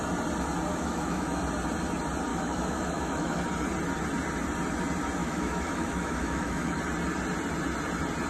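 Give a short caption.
A steady low machine hum and rush.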